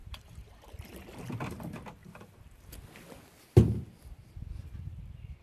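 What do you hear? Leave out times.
Canoe paddling: a Grey Owl Guide paddle stroking and swishing through the water beside the hull, with scattered light knocks.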